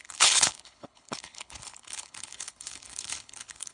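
Sticker sheets and their packaging rustling and crinkling as they are handled, with one loud, brief rustle about half a second in and small crinkles after it.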